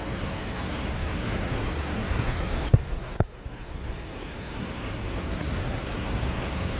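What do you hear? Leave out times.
Steady rushing of a mountain waterfall and white-water stream close by, mixed with wind on the microphone.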